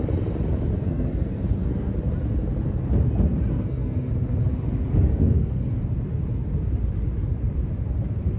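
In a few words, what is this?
helicopter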